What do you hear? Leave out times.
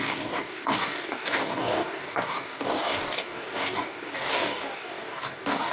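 Clatter of utensils on a metal cooking pot.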